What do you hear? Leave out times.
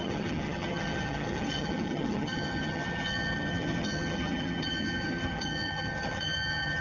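Two EMD GP38-2 diesel switching locomotives rolling slowly past, their non-turbocharged 16-cylinder engines throbbing, locomotives in poor, worn condition.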